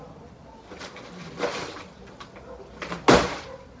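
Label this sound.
bang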